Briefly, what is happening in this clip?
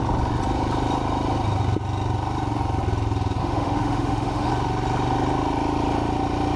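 Royal Enfield Himalayan's single-cylinder engine running steadily as the bike is ridden along a rough dirt track.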